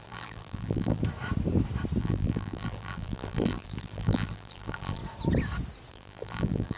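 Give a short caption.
Birds chirping in quick runs of short high notes.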